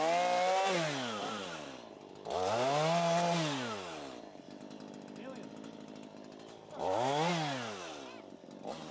Sound effects > Other mechanisms, engines, machines
A small chainsaw cutting down overgrown bushes. Rode NTG-3 (with Rycote fuzzy) into Sound Devices MixPre6. Recorded June 2nd, 2025, in Northern Illinois.